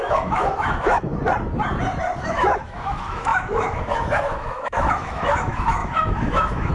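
Livestock guardian dogs barking and yipping at a bear, many short, irregular barks overlapping over a steady low rumble.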